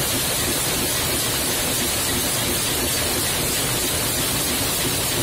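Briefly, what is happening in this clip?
Metal can-making machinery running.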